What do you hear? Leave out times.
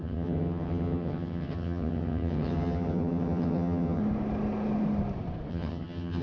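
A vehicle engine working hard.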